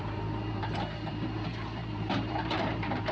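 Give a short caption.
Diesel engine of a JCB 3DX backhoe loader running steadily.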